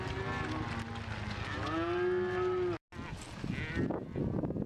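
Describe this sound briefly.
A herd of cattle mooing and bawling loudly, many overlapping calls at different pitches.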